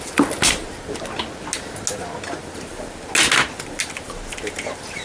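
A handful of sharp clicks and knocks over a low background hiss, with a louder cluster of them about three and a half seconds in.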